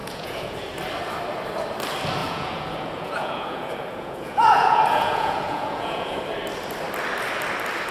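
Indoor badminton hall with spectators chattering throughout. A loud shouted call comes just before halfway, and short sharp racket strikes on the shuttlecock follow in the second half as a doubles rally gets going.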